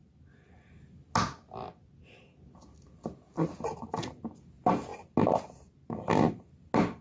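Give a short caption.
A series of sharp knocks and thuds.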